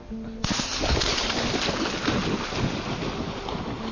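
A single close shotgun blast about half a second in, loud enough to overload the recording, followed by steady wind noise on the microphone.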